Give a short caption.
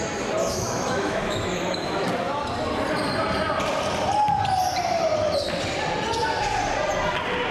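Live basketball game sound in a reverberant gymnasium: the ball bouncing on the hardwood court amid players' voices and calls.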